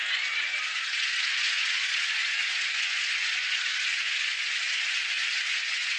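Studio audience applause, a steady dense clatter of clapping that holds an even level throughout.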